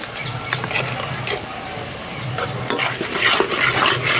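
A long metal ladle stirring and scraping a thick onion-tomato masala paste frying in oil in a large metal pot, with a few sharp clinks of the ladle against the pot. The stirring turns busier and louder about three seconds in.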